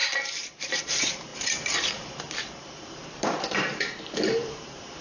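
Scattered clicks and knocks of spice jars being handled on a countertop: jars set down, lids opened and closed.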